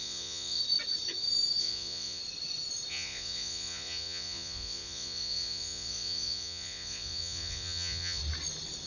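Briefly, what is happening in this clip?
Forest insect chorus: a steady, high, dense chirring of many insects.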